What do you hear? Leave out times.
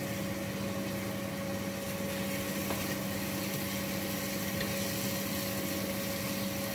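Long wooden spatula stirring and scraping food in a large cooking pot, with a few sharp knocks against the pot scattered through, over a steady electrical hum.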